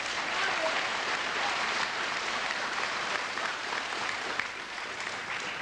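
Audience applauding: dense, even clapping from a large crowd that eases off slightly near the end.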